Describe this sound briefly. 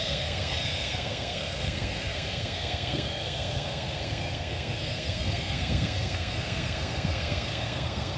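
Boeing 737 airliner's jet engines running at low taxi thrust as it turns at the runway end to line up: a steady engine rumble with a faint high whine over it.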